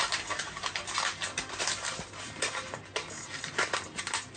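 Handling noises from small 3D-printer parts and their plastic packaging on a wooden desk: scattered light clicks and rustles, a few sharper ones about two and a half and four seconds in.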